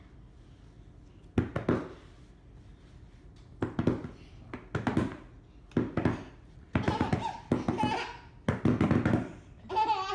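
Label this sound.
baby laughter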